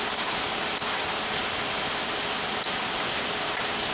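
Computer mouse clicking: about four faint, separate clicks spread over a few seconds, over steady low room hiss.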